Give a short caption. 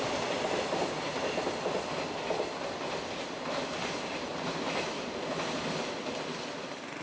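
Long container freight trains running over slab track at speed, the wagon wheels clattering over the rail joints.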